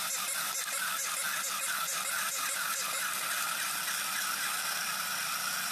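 Battery-powered plush walking rabbit toys running: a small motor whirring with rapid, even clicking of the walking mechanism, about five clicks a second. The clicking fades about two-thirds of the way through while the whir carries on.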